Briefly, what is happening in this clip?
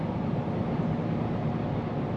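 Scania P410 truck's diesel engine running steadily under way, with tyre and road noise.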